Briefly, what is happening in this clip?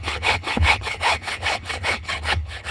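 Agawa Boreal21 folding bow saw cutting through a log in three bouts of quick, rhythmic push-and-pull strokes, with short pauses between them. A few single knocks of wood fall in the pauses.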